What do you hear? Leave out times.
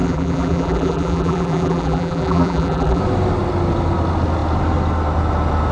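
Motorcycle engine running on the move, its pitch rising and falling with the revs over steady wind and road noise.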